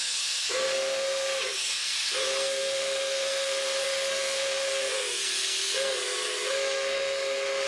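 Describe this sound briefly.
Pere Marquette 1225, a 2-8-4 Berkshire steam locomotive, with loud steam hissing throughout.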